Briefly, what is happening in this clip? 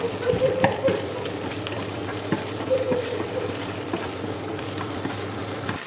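Beef fat and sliced red onion sizzling in a hot non-stick frying pan while being stirred with chopsticks and a wooden spatula.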